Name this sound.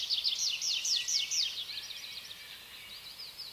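birds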